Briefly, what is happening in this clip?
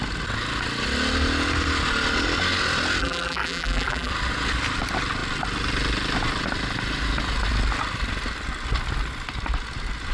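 Dirt bike engine running under way on a rough dirt trail, with many sharp clacks and rattles from stones and the bike's chassis over the bumps.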